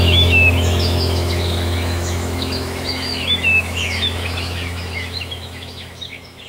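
Birds chirping over a low steady hum, the whole sound fading out gradually and dying away near the end.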